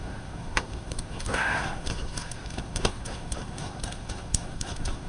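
A small screwdriver turning screws out of a metal hard-drive housing inside a desktop PC: an irregular run of light metallic clicks and ticks, with a short scrape about one and a half seconds in. A steady low electrical hum runs underneath.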